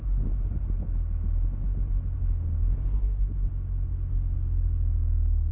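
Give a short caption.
Volkswagen Golf 7 GTI Clubsport's turbocharged 2.0-litre four-cylinder heard from the rear through a Friedrich Motorsport 76 mm cat-back exhaust with front silencer, while driving. It holds a steady cruising drone under road and wind noise.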